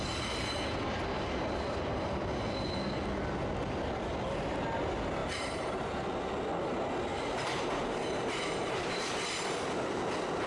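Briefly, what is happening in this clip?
R188 subway train pulling into an underground station and slowing past the platform: a steady loud rumble of steel wheels on rail.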